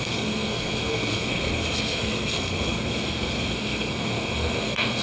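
Hands handling a small fabric doll bag: soft handling noise with two small clicks just after the start and one sharp click about four and a half seconds in.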